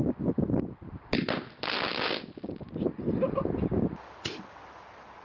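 Firework going off inside a pumpkin: crackling and hissing with sharp pops, a louder burst about two seconds in, then it dies down after about four seconds.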